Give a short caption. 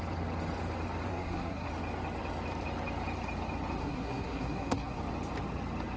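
Scania P420 truck's diesel engine idling steadily, growing gradually louder.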